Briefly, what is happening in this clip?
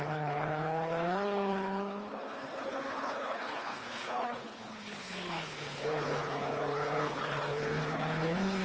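Hatchback race car's engine revved hard, its pitch climbing and dropping again and again as it accelerates and lifts between slalom cones.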